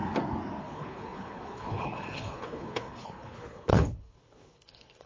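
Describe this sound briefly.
Traffic noise from a car passing on the road.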